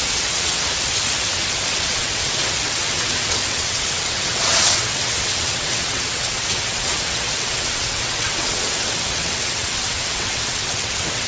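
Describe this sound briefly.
Heavy rain falling steadily on a swimming pool and its wet concrete deck, an even hiss.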